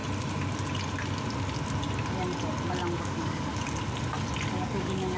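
Braising liquid of a pot of caramelized pork and eggs, sloshing and trickling as a metal ladle scoops and pours it, with a few light clinks of the ladle against the pot.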